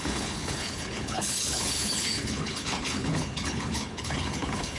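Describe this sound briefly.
Freight train of boxcars and open hopper cars rolling past: a steady rumble and clatter of steel wheels on the rails, with a few short high squeals now and then.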